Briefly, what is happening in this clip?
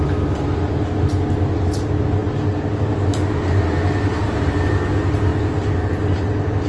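A steady low mechanical hum throughout, with a few short, sharp clicks scattered over it.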